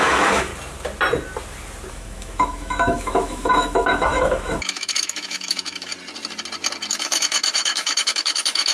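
Steel parts being fitted by hand: first a loud scrape about a second long and some metallic clicks and rattles as a guide plate is screwed on with a hex key. Then comes a fast, even run of metal-on-metal scraping, about six strokes a second, as the case-hardening-bound steel leadscrew is turned into its tapped 40 mm square thread.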